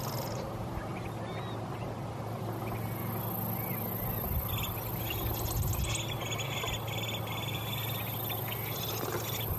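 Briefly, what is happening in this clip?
Ducks calling at the water's edge over a steady low background hum.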